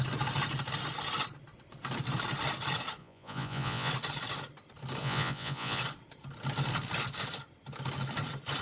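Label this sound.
wood lathe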